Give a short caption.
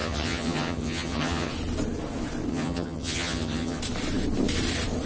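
Dry clumps of red dirt being crushed and crumbled in bare hands, with irregular gritty crackling, soil and grit pattering down and hands scraping through loose dirt.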